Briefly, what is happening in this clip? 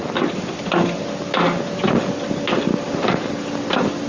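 Footsteps climbing stone stairs.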